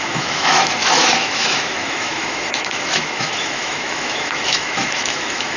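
Hands mixing and kneading soft bread dough and flour in a glass bowl: dough rubbed and scraped against the bowl, with two louder scrapes about half a second in, then a few short clicks.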